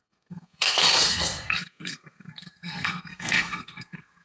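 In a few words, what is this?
knife cutting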